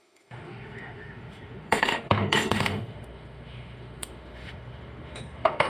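Sharp metal clinks and knocks in two short clusters with a single tap between them, as the steel connecting-rod cap and hand tools of a single-cylinder diesel engine are handled and set down.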